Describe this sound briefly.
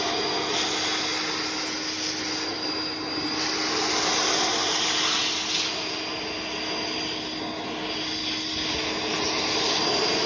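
Vacuum cleaner hoovering up sanding dust and rust flakes from a car's trunk seal channel: a steady motor hum under a rushing suction noise that swells and dips as the nozzle moves.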